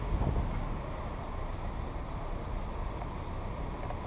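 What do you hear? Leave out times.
Steady road and traffic noise from a car driving slowly along a wet city street: engine and tyre noise with low wind rumble on the roof-mounted microphone.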